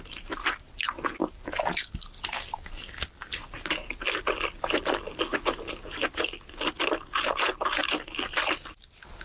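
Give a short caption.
Close-miked chewing and biting of king crab meat: a dense run of wet clicks and smacks from the mouth, broken by a few brief pauses.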